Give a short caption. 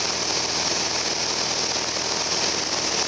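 Steady cabin noise of a Piper Cherokee Arrow light aircraft in level flight: the piston engine and propeller running at a constant setting, with a hiss of air rushing over the cabin.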